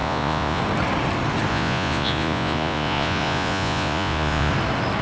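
Steady road traffic noise from vehicles passing on a city street.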